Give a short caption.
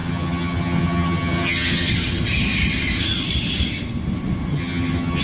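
Israel Railways double-deck passenger train running past along the platform, its wheels rumbling steadily.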